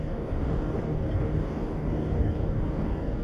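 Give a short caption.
Yamaha Factor motorcycle's single-cylinder engine held at a steady high drone near top speed, about 140 km/h, with heavy wind rush on the microphone.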